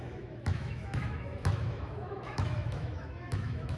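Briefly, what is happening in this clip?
Basketballs bouncing irregularly on a hardwood gym floor as players dribble and shoot, each bounce a sharp thud ringing in the large gym, over a murmur of voices from the bleachers.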